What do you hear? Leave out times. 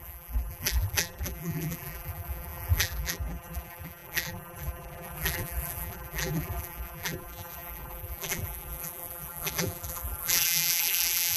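Scattered sharp clicks of a ratchet and tools working on engine bolts.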